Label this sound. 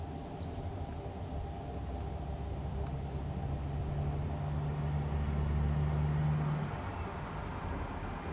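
car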